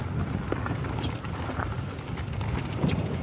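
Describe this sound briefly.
Mountain bike riding fast down a rough dirt trail, heard through an action camera's built-in microphone. Steady wind noise on the mic and tyre rumble over loose dirt and rock.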